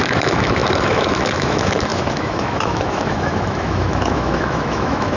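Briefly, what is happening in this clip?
A plastic crackers packet crinkling in several short bursts as crackers are pulled out and dropped into a pan.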